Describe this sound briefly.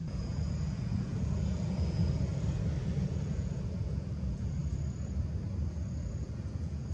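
Steady low engine drone, as of a motor vehicle running.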